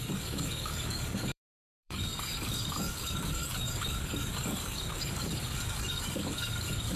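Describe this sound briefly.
Horse's hooves clip-clopping on a paved road as it pulls a carriage along at a steady pace.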